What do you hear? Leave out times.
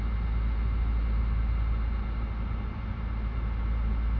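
Airbus A310 in its climb after takeoff, heard from inside the aircraft: a steady, loud, deep rumble of engines and airflow with a few steady tones above it.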